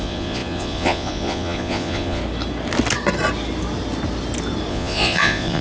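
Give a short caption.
A person eating: chewing and biting sounds with a few sharp clicks.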